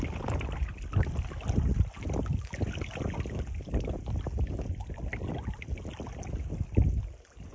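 Seawater lapping and sloshing against a rocky shore, with gusty wind rumbling on the microphone.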